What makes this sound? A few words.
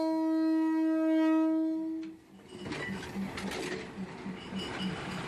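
train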